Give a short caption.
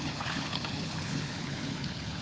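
Steady rushing of water at a canal headworks, an even noise with a few faint clicks.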